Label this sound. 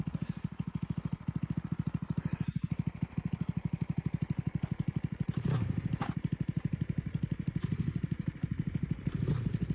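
snowmobile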